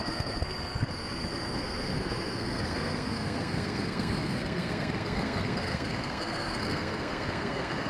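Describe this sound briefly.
Steady rush of air over an onboard camera on a scale model Kirby Gull glider in flight, with a high whistle.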